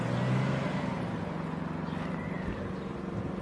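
Outdoor street noise with a low engine hum that fades out about half a second in, leaving a steady background hiss.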